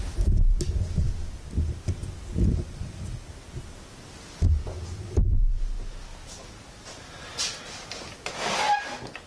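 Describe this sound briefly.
Handling noise on the camera's microphone: low, irregular rumbling and bumps while the camera is moved.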